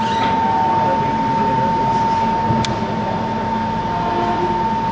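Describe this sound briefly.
Steady room noise of a computer lab full of running desktop computers: an even hum with a constant mid-pitched whine held throughout, and a few faint scattered clicks.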